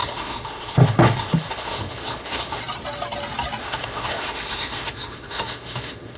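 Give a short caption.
Warm caramel milk poured from a stainless steel saucepan into beaten egg yolks in a glass bowl while a wire whisk stirs, with a few sharp knocks of metal against glass. The pouring comes in spells.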